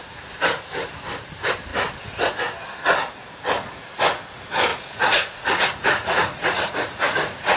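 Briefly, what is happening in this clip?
Denver & Rio Grande Western narrow-gauge steam locomotive working.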